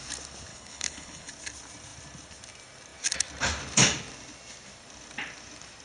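Bedding fabric rustling with scattered light clicks, and a louder rustling thump about four seconds in.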